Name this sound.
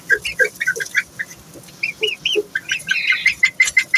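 chicken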